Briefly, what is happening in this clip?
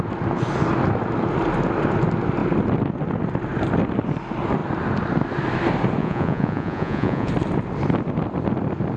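Wind rushing over the microphone of a camera on a moving bicycle, mixed with tyre and road noise and traffic on a multi-lane road.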